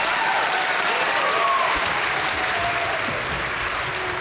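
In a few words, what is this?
audience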